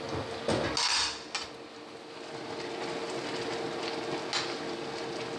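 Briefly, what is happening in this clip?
A ladle knocking and clattering against an aluminium cooking pot while stirring boiling noodle soup.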